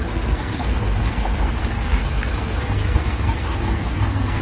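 Chicken frying in the hot oil of a commercial deep fryer: a steady sizzling hiss with many small crackling pops, over a low hum.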